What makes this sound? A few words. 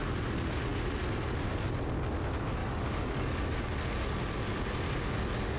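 kart engine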